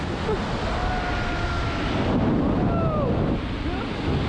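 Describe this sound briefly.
Wind rushing over an action camera's microphone as a rope jumper swings on the rope, mixed with the steady rush of a nearby waterfall.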